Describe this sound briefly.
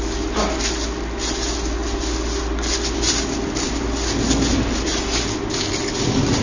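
Clear plastic bags and a plastic card holder being handled, giving irregular crinkling and crackling, over a steady low machine hum.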